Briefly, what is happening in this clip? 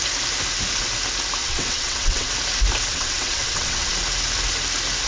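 Flour-coated chicken pieces shallow-frying in hot oil in a pan: a steady sizzle with scattered pops and crackles.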